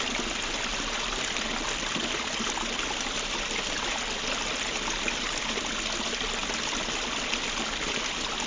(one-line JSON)
{"title": "Utena, Lithuania, hidden streamlets", "date": "2022-02-03 15:20:00", "description": "Sennheiser ambeo headset. Standing at the hidden streamlets", "latitude": "55.49", "longitude": "25.59", "altitude": "106", "timezone": "Europe/Vilnius"}